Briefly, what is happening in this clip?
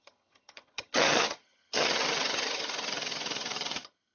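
Impact wrench hammering the hub nut tight on a hydrostatic transmission's splined axle.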